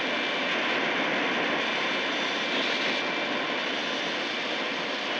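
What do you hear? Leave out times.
Shortwave static hiss from a Tecsun PL-880 receiver tuned across empty frequencies between stations, loud and steady, with faint whistles of distant carriers that come and go as the frequency changes.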